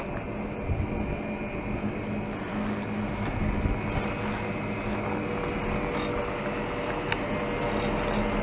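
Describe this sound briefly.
Chairlift top-station machinery running: a steady mechanical hum with several fixed tones that grows louder as the chair passes under the station and its bull wheel.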